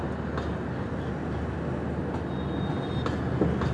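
The Gatimaan Express's passenger coaches rolling out of the station over the tracks: a steady rumble with a few short clicks from the wheels, and a thin high wheel squeal for about a second, roughly two and a half seconds in.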